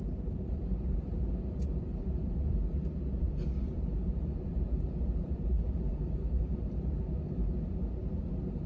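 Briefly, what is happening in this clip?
Cabin noise of an Airbus A320 taxiing: a steady low rumble from the engines at idle and the aircraft rolling along the taxiway, with a faint steady hum and a few small clicks.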